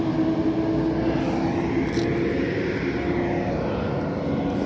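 A vehicle driving at speed: a steady engine hum under road and wind rush, the rush swelling briefly near the middle.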